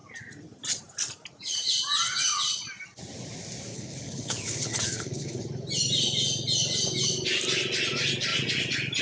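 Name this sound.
animal calls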